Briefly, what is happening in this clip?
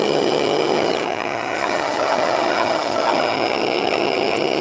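Electric worm-gear motors of a 3D-printed 1:14 scale RC bulldozer whining steadily as they drive the tracks.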